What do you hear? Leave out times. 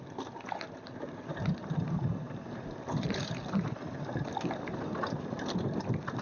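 Cube Analog hardtail mountain bike ridden over a dirt trail: steady tyre noise on the ground with many irregular clicks, rattles and knocks from the bike over bumps.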